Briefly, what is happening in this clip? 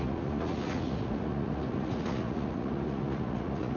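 Scissors slitting and scraping along packing tape on a cardboard box: a string of short rasps and snips at uneven intervals, over a steady low background hum.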